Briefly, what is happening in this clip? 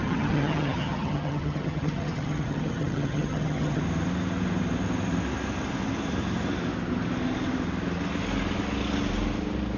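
Engines of vehicles in a slow road convoy moving along a city street, a low steady hum.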